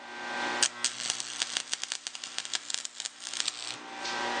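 Stick arc welding: the electrode crackles irregularly as it welds steel fence strips onto a steel bar. Near the end the crackle stops and a steady hum remains.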